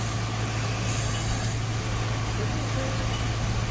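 A steady machine drone, a loud low hum under an even hiss, with no change in pitch or rhythm.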